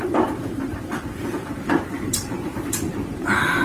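A man sipping a cocktail from a glass: faint sips and swallows, and a breathy exhale near the end.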